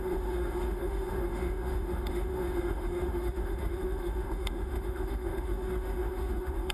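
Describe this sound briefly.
Wind buffeting a GoPro's microphone while riding a bicycle, a dense low rumble with no letup. Under it runs a steady, slightly wavering droning hum, with a few faint ticks.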